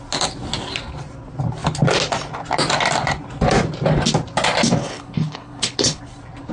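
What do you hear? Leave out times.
Mahjong tiles and plastic chips clacking.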